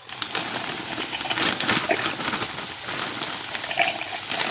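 Loose corn kernels pouring from a plastic bag into a plastic food-chopper bowl: a dense, continuous patter of small clicks that starts suddenly about a third of a second in, with the bag crinkling.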